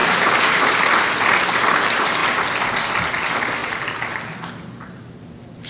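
Audience applause, dying away gradually over about five seconds to near silence.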